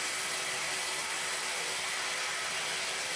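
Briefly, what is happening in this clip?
Twin-engine widebody jetliner climbing out after takeoff, its jet engines at climb thrust: a steady roar with faint high whines on top.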